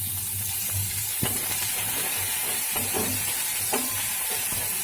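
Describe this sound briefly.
Chopped onion sizzling in a kadai of hot oil and ghee with whole tempering spices: a steady frying hiss. A metal spatula stirs it, scraping and knocking against the pan now and then.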